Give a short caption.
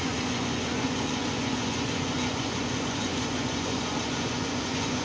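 Zoomlion truck-mounted mobile crane's diesel engine running steadily: a constant engine hum with one held tone and no change in speed.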